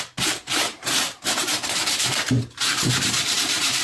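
Sandpaper, about 100 grit, rubbed by hand over a stained wood carving in short rubbing strokes a few times a second, quickening into fast back-and-forth scrubbing about three seconds in. This is light sanding of the carving's high points over dried stain.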